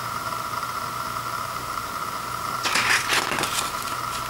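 Paper pages of a CD booklet being flipped, a short rustle and flutter about three seconds in, over steady background hiss.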